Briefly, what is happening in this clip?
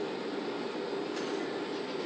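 A steady, even mechanical rumble that carries on unbroken through the whole stretch, with a few faint ticks.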